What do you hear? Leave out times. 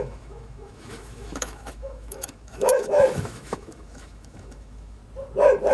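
Open-end wrench clicking and clinking on the parking-brake cable adjuster nut as it is turned to take up slack in the handbrake cables.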